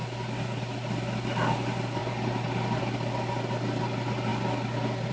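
Steady low machine hum under a faint even hiss, with a brief faint tone about one and a half seconds in.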